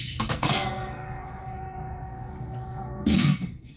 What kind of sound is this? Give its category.
Sound effects > Objects / House appliances